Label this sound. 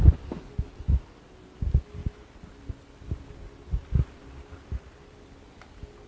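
plastic egg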